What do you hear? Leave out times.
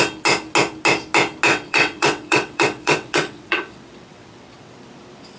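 Ball-peen hammer striking a hot steel bar end on an anvil, forging a small ball detail.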